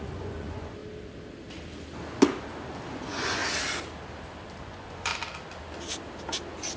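A piano note fading out, then quiet room sound with one sharp click about two seconds in and a short hiss about a second later. Near the end come a few light scratches of a felt-tip marker writing on a paper label.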